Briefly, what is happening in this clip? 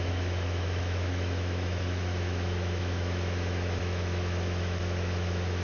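Single-engine light aircraft's piston engine and propeller opened up to full power for take-off.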